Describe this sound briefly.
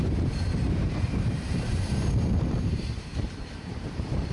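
Freight train of covered hopper cars rolling past: a steady low rumble of steel wheels on rail, with a few brief faint high squeals.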